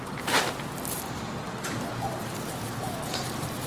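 Dry sand sifted through a small hand-held mesh sieve onto a seed tray: a quiet, even rustle of falling grains, with one short sharper sound about half a second in.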